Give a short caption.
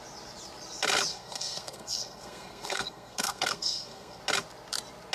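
Camera shutters clicking irregularly, singly and in quick runs.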